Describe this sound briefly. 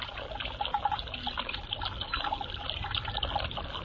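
Water trickling steadily, with a dense patter of small drips and splashes.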